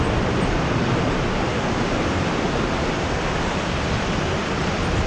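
Steady rush of water pouring through a Thames weir in full flow.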